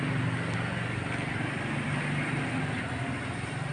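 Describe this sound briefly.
A vehicle engine running steadily, a low hum with general street noise over it.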